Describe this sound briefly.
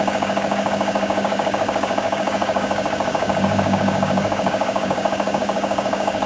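Candy Nova CN146 front-loading washing machine in its final spin, the drum turning at about 400 rpm. The motor gives a steady whine over the drum's fast rumble.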